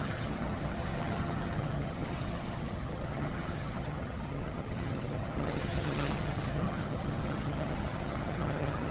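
Sea swell washing against shoreline rocks, with wind buffeting the microphone.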